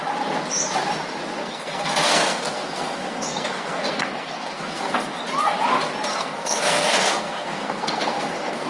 Hastings Old Town, East Sussex, UK - Fun park Coastal Currents 2011
I walked around the fun park in Hastings' Stade area from the boating lake to the Lifeboat station. Sound gathering for a live audio collage piece at the end of the festival.